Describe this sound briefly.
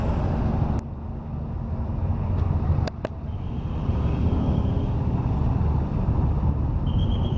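Engine rumble and road noise from a vehicle in slow-moving city traffic.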